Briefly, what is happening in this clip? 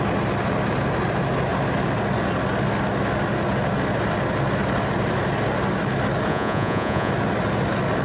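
Sakai ER501F cold milling machine's diesel engine running steadily, heard close up from on top of the machine.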